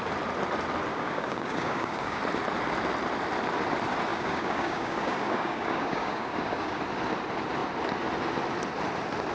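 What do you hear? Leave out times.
Steady, even rush of water from heavy rain.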